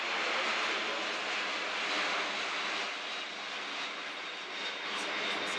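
Loud, steady jet noise from a four-engined Airbus A380 passing low overhead. It swells about half a second in and again around two seconds in.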